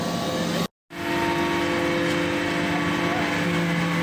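Hydraulic metal-chip briquetting press running with a steady, even machine hum of several constant tones. The hum cuts out completely for a moment about a second in, then resumes.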